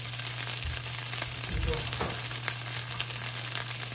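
Chunks of luncheon meat sizzling in a nonstick frying pan, a steady light crackle of fat, with a low steady hum underneath.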